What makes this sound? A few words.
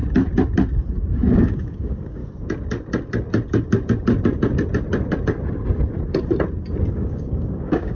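mallet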